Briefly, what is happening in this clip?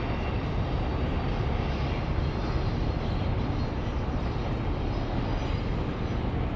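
Double-stack intermodal container freight train rolling past at a distance.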